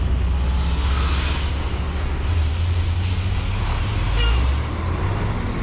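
Diesel tractor-trailer engines running with a steady low rumble as the trucks pull slowly past, with a short sharp hiss about three and a half seconds in.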